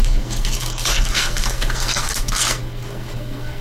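Foil wrapper of a Polaroid 600 film pack and its cardboard box crinkling and rustling as they are handled, in several short crinkles over the first three seconds, with a steady low hum underneath.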